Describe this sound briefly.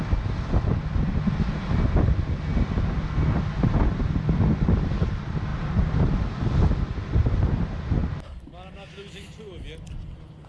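Motorboat engines running at speed, a steady low drone under wind buffeting the microphone and water rushing past the hull.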